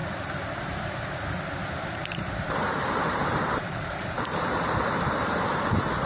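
Heavy rain and the flood-swollen river rushing below, a steady noisy hiss that grows louder about two and a half seconds in.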